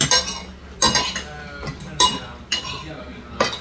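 Metal forks clinking and scraping against ceramic plates while eating, with several sharp, irregularly spaced clinks.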